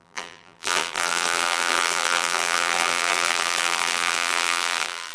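Power drill driving a Tek screw into a timber log-bearer wedge: two short blips, then a steady loud whir for about four seconds that stops abruptly.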